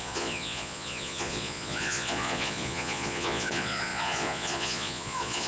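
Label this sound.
rain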